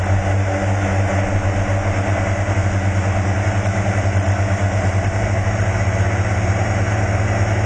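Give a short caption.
Steady, unbroken hum of a single-rotor T580 model helicopter's motor and rotor in flight, picked up close by its onboard FPV camera and holding one pitch throughout.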